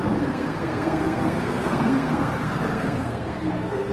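Steady rumbling noise of the PeopleMover station's moving platform and cars, with a faint low hum and indistinct voices of people around.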